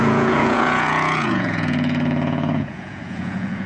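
Pickup truck engine revving hard as the truck drives past on a dirt road, its note dropping in pitch as it goes by. The sound falls off suddenly near the end, leaving a quieter engine sound as the truck pulls away.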